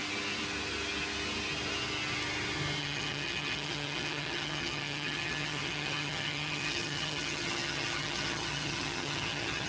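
Titan TL250V/600 variable-speed metal lathe running steadily at about 820 rpm, its motor and drive giving a steady whine while a turning tool cuts an aluminium bar.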